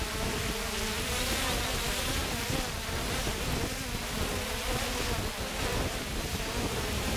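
3DR Solo quadcopter's electric motors and propellers buzzing in flight, the pitch wavering as the motors change speed, heard through the GoPro mounted on the drone, with wind rumbling on its microphone.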